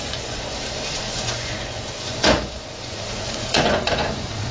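Minced garlic sizzling gently in olive oil in a wok, a steady soft frying hiss. A sharp knock comes a little under two and a half seconds in, and another about a second later.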